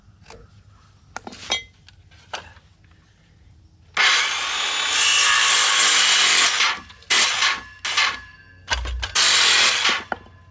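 Circular saw crosscutting a one-inch board: light tapping and scraping while the cut is marked, then the saw runs through a cut of about three seconds starting about three and a half seconds in, followed by several shorter bursts of the saw and a couple of low thumps.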